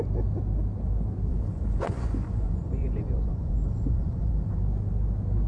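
A golf club strikes a ball on a full swing: one sharp crack about one and a half seconds in, the loudest thing heard.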